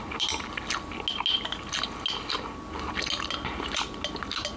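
A metal spoon clinking and scraping against a container of thick overnight oats as they are stirred and scooped, in quick irregular taps.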